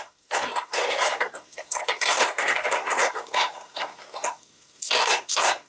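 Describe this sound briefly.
An African grey parrot playing with toy coins on a hard countertop, picking them up and dropping them in and around a plastic cash tray: irregular bursts of clinking and clattering with short silent gaps between.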